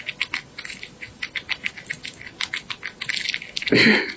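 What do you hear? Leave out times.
Ear-cleaning tools scraping and rubbing inside an ear canal, heard close up as a dense run of fine crackles and scratchy clicks.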